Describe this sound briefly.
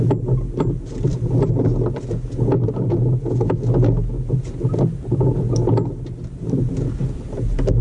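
Knocks and clatter of anchor gear being readied on a small sailboat's foredeck, over a steady low hum.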